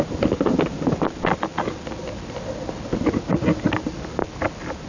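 Land Rover Freelander subframe mount creaking and cracking: a string of irregular sharp cracks and short creaks, loudest about one and a half seconds in. Such creaking and cracking when pulling off or manoeuvring at full lock can come from a worn subframe mount.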